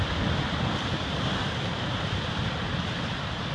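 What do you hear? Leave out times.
Ocean surf breaking against a rocky shoreline, a steady rush of churning white water, with wind rumbling on the microphone.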